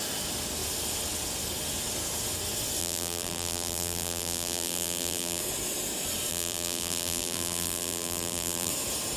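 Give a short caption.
Pressure washer running steadily, its high-pressure jet of water blasting the concrete walkway to strip off the grime.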